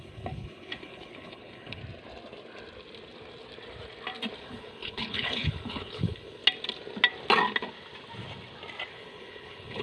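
A long metal ladle stirring raw chicken pieces into masala in a clay handi, with soft scraping and a few sharp clinks of the ladle against the pot, mostly a little past the middle.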